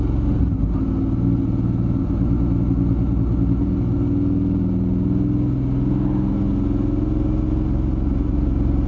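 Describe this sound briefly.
Suzuki V-Strom 650's V-twin engine running.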